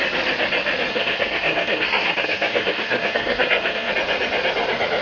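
Model train running on layout track close by: a steady loud rushing noise with an even pulse of about four or five beats a second.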